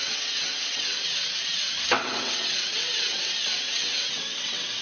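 Small dual-shaft DC motor driving a toy cement mixer's spinning drum of wet cement, its whine wavering up and down in pitch about twice a second as the drum turns. A sharp click about two seconds in.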